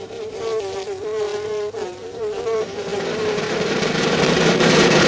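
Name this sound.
drumroll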